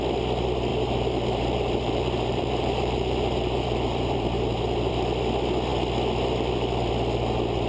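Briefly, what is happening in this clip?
Cessna 152's four-cylinder Lycoming engine and propeller running steadily at low taxi power, heard from outside the aircraft under the wing.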